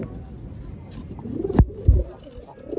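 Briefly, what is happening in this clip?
Domestic pigeons cooing in repeated soft, wavering calls.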